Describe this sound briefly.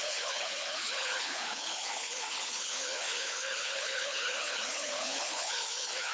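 Several 1/8-scale nitro off-road RC buggies racing, their small glow-fuel two-stroke engines whining high and revving up and down over one another without a break.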